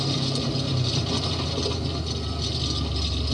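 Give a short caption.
Utility vehicle's engine running as it drives across rough ground.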